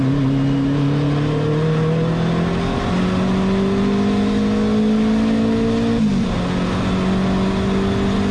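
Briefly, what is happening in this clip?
Renault 5 Turbo 2's turbocharged four-cylinder engine heard from inside the race car's cockpit, held at high revs for long stretches.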